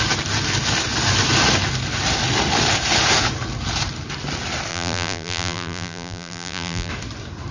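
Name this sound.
plastic bag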